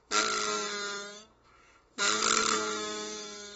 Sound effects > Objects / House appliances
A fart whistle or a low pitched party horn.